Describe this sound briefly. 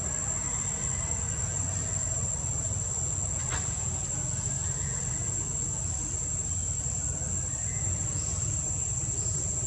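Steady high-pitched drone of forest insects, with faint short falling chirps now and then and a low rumble underneath.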